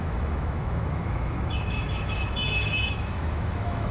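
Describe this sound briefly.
Heavy road traffic on a multi-lane urban highway: a steady low rumble of bus and truck engines over general traffic noise.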